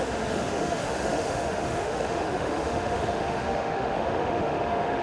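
Hokuriku Shinkansen bullet train departing, its cars rolling past close by as it gathers speed: a steady rush of running and wheel noise, with the high hiss easing about four seconds in.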